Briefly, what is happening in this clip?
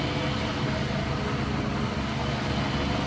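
Steady low mechanical hum and rumble, unchanging throughout, with faint steady tones in it and no animal calls standing out.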